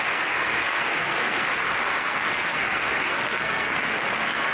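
A large audience applauding steadily: many hands clapping at once.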